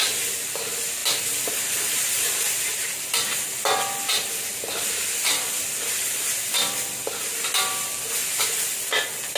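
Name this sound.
stir-frying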